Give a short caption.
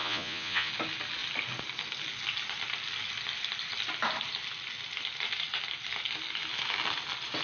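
Parboiled cauliflower florets sizzling and crackling steadily in hot mustard oil in a kadhai on a high flame.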